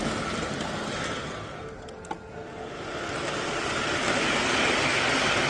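Model diesel locomotive and its cars running on layout track: a steady rolling rumble with motor hum. It dips briefly about one and a half seconds in, with a single click, then grows louder again as the train runs past close by.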